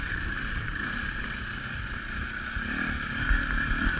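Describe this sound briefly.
Dirt bike engine running steadily under way on a rough trail.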